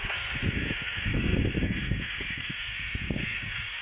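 FM static hissing from the small speaker of a Ritmix RPR-7020 portable receiver tuned to 93.50 MHz, a weak sporadic-E signal buried in the noise with no clear programme coming through. Irregular low rumbling gusts, strongest about one and a half seconds in, sit under the hiss.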